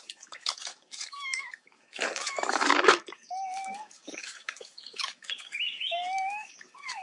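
Long-tailed macaques rustling and crunching through dry leaf litter, loudest about two and a half seconds in, with several short whistled coo calls, some rising and some falling in pitch.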